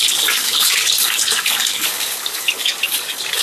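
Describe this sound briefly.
Tap water running and splashing into a metal tray, with frequent clicks and scrapes as cow hooves are handled and scraped with a knife in the tray.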